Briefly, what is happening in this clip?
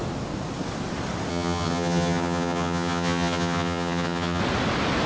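Ocean surf.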